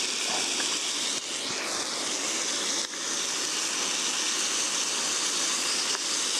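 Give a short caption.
Steady hiss of a Coleman Sportster II pressurized white-gas single burner running on a turned-up flame, with a pork steak sizzling in the pan on top.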